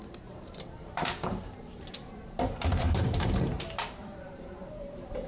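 Handling knocks on a plywood board: a few light clicks of screws, then a cluster of knocks with a dull thunk about two and a half seconds in as the cordless drill and the wooden block are set down.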